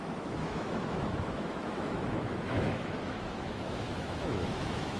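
Sea waves breaking and washing in white foam over a rocky shoreline, a continuous rushing surf with a bigger surge about three seconds in.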